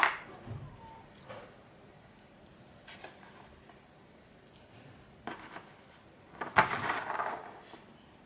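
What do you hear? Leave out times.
Small metal parts of a dismantled diesel injector clicking against each other and being set down on cardboard.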